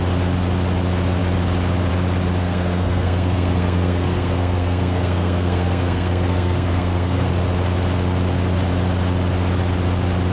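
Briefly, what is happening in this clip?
Cessna 172's piston engine and propeller droning steadily in cruise flight: a constant deep hum with a rush of air over it, never changing pitch.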